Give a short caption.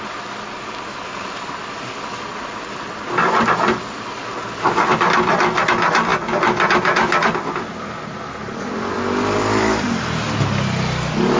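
Cream pasta sauce boiling hard in a frying pan over a gas burner.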